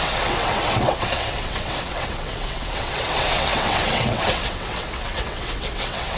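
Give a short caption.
Large foam car sponge soaked in Dettol suds being squeezed and kneaded by rubber-gloved hands.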